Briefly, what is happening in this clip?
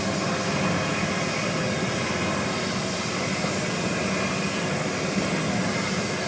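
Eurocopter AS365 Dauphin helicopter running on the ground: a steady turbine rush with a faint even whine, unchanging throughout.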